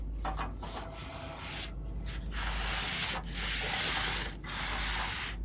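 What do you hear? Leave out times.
A gloved hand rubbing back and forth along the rusty steel wheel-well lip of a car fender: about six long rubbing strokes, each broken off by a short pause.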